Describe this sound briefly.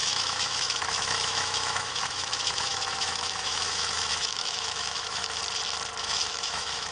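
A vehicle driving along an open road at a fairly steady speed: its engine running with a steady note that drifts slightly in pitch, under a constant rush of wind and road noise on a camera mounted on the outside of the vehicle.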